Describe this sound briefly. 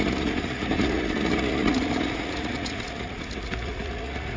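Dirt bike engine running.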